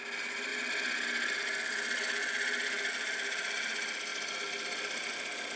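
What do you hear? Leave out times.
Woodworking power machinery running and cutting or abrading wood, a steady machine hum under a loud rasping hiss.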